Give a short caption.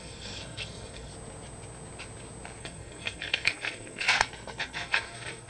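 A sheet of printer paper being rolled up by hand from its edge into a tube.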